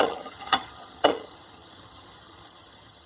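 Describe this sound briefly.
Wooden spatula knocking and scraping against a nonstick frying pan as it is worked under a dosa to lift it.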